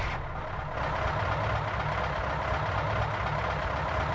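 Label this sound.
rumble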